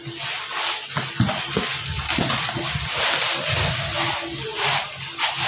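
Cardboard boxes being opened and handled: rustling and scraping of cardboard and packing tape, with a few light knocks.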